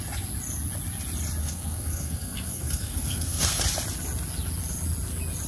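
Insects chirring steadily at a high pitch. About two-thirds of the way through there is a brief scratchy rustle as a kitten claws at plastic shade netting.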